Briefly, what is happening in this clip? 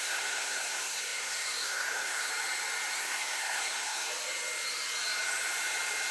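Handheld hair dryer with a concentrator nozzle blowing steadily, with a high whine.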